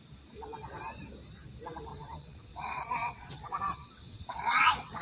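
Little egrets calling: a series of short, harsh calls, faint in the first half and coming more often and louder in the second, the loudest about four and a half seconds in.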